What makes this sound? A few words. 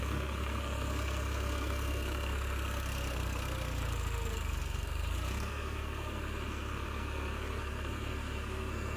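tractor engine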